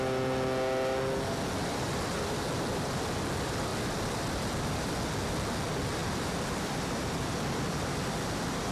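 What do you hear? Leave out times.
Onboard sound of an E-flite P-51 Mustang radio-control model in flight: its electric motor and propeller hum under a heavy rush of air on the microphone.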